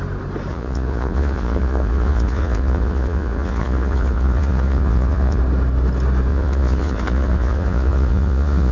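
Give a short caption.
Land Rover Defender's engine running steadily on a rough mountain track, heard from inside the cabin as a deep, continuous drone.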